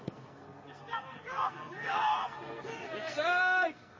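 Football match pitch sound: a single sharp knock of a ball being struck shortly in, then players' raised voices calling out. The last call is held and is the loudest, just before the end.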